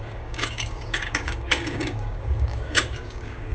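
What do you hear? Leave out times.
Pipe wrench and steel pipe fittings clinking and scraping in quick, irregular metal clicks while a socket is gripped and tightened onto a wall-mounted tee.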